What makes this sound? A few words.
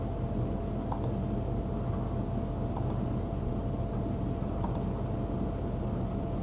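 computer mouse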